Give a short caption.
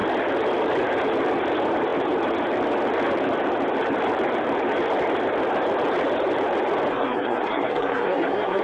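Passenger train running at speed: a steady, loud rumble of wheels and carriage noise heard from inside a coach behind the locomotive.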